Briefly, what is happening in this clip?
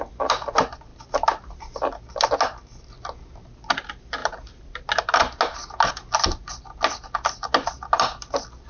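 Small screwdriver tightening the screw terminals on a Zooz ZEN16 relay's plastic terminal block: irregular small clicks and scrapes of the blade in the screw heads.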